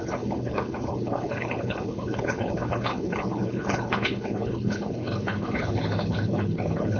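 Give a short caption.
Brown stew chicken simmering in a skillet: the dark sauce bubbles with a steady run of small, irregular pops and ticks.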